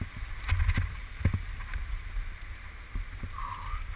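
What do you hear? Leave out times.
Mountain bike descending a rough dirt forest trail: wind buffeting the camera microphone.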